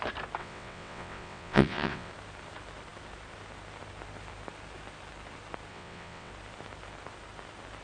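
Steady hiss of rain, with a few soft knocks at the start and a single loud thump about one and a half seconds in.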